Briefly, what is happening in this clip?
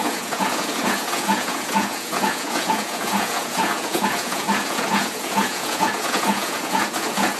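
Bicycle-driven table-top rice huller running as rice is fed in.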